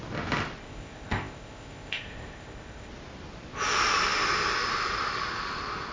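A man's long breath out through pursed lips while eating a superhot chilli pepper, starting about three and a half seconds in and fading slowly over nearly three seconds. Before it, a few faint short mouth clicks.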